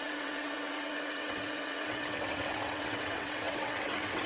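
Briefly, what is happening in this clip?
Handheld electric mixer running steadily, its beaters whipping instant coffee, sugar and hot water in a plastic bowl toward a stiff foam.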